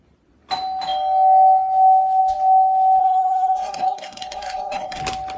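Doorbell chime ringing a two-note ding-dong about half a second in, its tones ringing on for several seconds, followed by a run of sharp clicks and knocks.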